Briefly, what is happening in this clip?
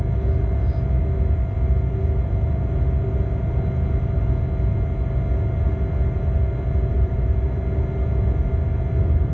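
Locomotive running light, heard from inside its cab: a steady low rumble from the running gear on the track, with steady humming tones from the loco's machinery on top.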